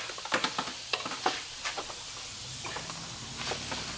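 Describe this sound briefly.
A pry bar forcing plastic trim loose under a Ford Explorer's front bumper: a run of irregular clicks, scrapes and small cracks.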